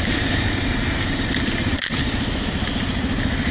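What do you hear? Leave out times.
Dirt bike engine running at low revs.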